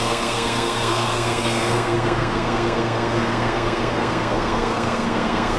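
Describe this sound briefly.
Power sander running continuously on a Toyota FJ40 windshield frame: a steady hiss with a constant hum under it.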